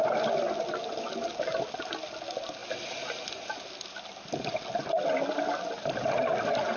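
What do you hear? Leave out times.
A scuba diver's regulator breathing underwater.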